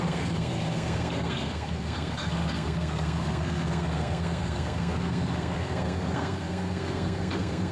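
A truck's engine running steadily at an even pitch.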